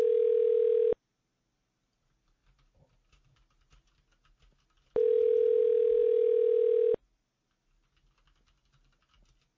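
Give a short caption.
Telephone ringback tone on an outgoing call.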